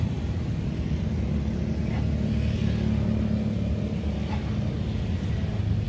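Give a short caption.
A steady low motor hum, engine-like, with a few faint light clicks over it.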